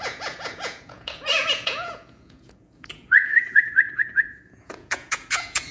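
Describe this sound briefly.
Indian ringneck parakeets calling: sharp rising whistles and runs of short repeated whistle notes, mixed with harsh squawking chatter.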